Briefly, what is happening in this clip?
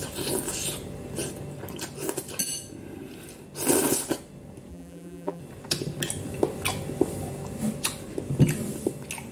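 Metal fork and spoon clinking and scraping against a bowl while noodles are eaten, in scattered short clicks and knocks.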